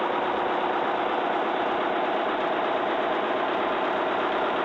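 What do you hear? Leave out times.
A 1951 McLaren four-cylinder, 16-valve diesel engine of about 14 litres, driving a 55 kW Brush generator set, running steadily with an even rhythm.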